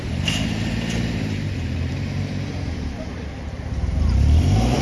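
Car engines passing close by at a level crossing, an SUV towing a caravan among them: a steady engine note, then an engine revving up louder and higher as a car accelerates away near the end. Two sharp clicks sound about half a second and a second in.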